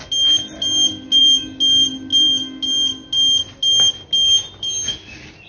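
12 V buzzer of a homemade Arduino vibration-sensor alarm sounding: a high, piercing beep repeating about twice a second, stopping a little after four and a half seconds in.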